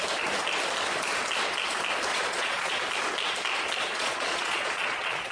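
An audience of schoolchildren and adults applauding, a dense patter of many hands clapping. One pair of hands close by stands out, clapping about four times a second. The applause begins to die away near the end.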